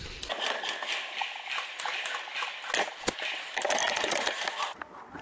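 Airsoft gunfire: two sharp single shots about half a second apart, then a rapid burst of about ten shots in under a second, over soft rustling.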